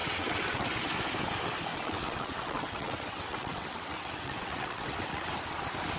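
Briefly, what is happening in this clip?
Wind buffeting the microphone of a moving motor scooter, a steady rush with the motorcycle traffic running underneath.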